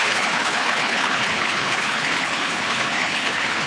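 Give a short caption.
Large arena crowd applauding steadily, a dense even clatter of clapping.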